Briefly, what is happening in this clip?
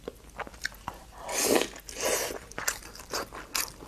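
Close-miked eating sounds: wet chewing, biting and mouth smacking on soft, sticky rice dumplings coated in dark syrup. Many short clicks run throughout.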